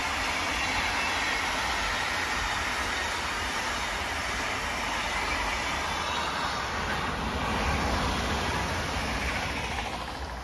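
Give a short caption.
Siemens Vectron class 193 electric locomotive passing at speed with a long intermodal freight train: a whine that falls in pitch as the locomotive goes by.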